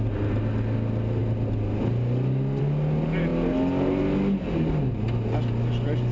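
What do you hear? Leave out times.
Volvo 244 GLT rally car's engine heard from inside the cabin, pulling away from a stage start and accelerating hard.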